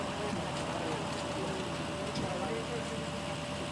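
Emergency vehicles idling at the scene: a steady engine drone with a constant hum running underneath. Voices talk faintly in the background.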